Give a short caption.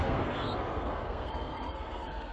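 Fireworks salute: clusters of rapid bangs and crackling bursts, about four volleys, with a rumble between them.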